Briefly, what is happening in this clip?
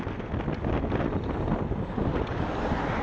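Steady wind noise buffeting a GoPro's microphone, mixed with road and tyre rumble, from a Kaabo Wolf King GT electric scooter riding along at speed.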